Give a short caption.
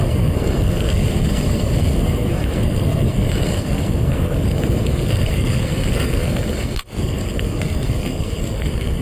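Mountain bike rolling fast down a dirt trail.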